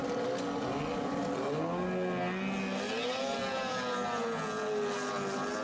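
15 hp outboard motor of a small racing boat running flat out as the boat passes, its whine climbing in pitch and then slowly falling away.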